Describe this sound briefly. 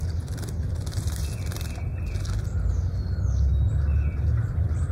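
Northern cardinals splashing as they bathe in a shallow puddle, with scattered short bird chirps over a steady low hum.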